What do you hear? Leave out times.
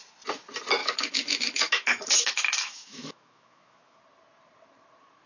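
Clicks, knocks and rattles of a white shelf unit being taken apart, with its boards and screws handled and a screwdriver at work.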